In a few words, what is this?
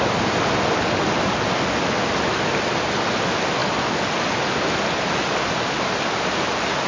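stream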